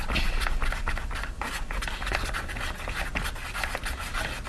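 Wooden craft stick stirring and scraping in the cells of a plastic ice cube tray, mixing dish-soap and cornstarch finger paint: quick, irregular scratchy strokes.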